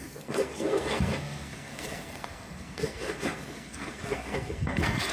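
Handling noise of a plastic bicycle helmet and clip-on helmet mirror being pressed and turned in the hands as the mirror's adhesive mount is pushed onto the shell: soft rubbing and scraping with light knocks, and a sharper knock about five seconds in.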